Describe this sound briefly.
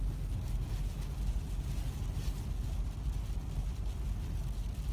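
Steady car cabin noise while driving on a wet highway in blowing rain: a low road-and-wind rumble with a hiss of wet tyres and rain above it.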